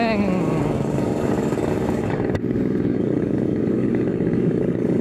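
Yamaha RX-King's two-stroke single-cylinder engine running steadily as the motorcycle cruises along a road, heard from the rider's seat. There is a sharp click about halfway through.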